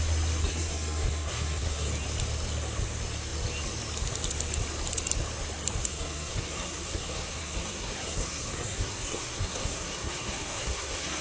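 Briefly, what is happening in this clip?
Shallow stream water rushing around the wading angler, a steady hiss of current.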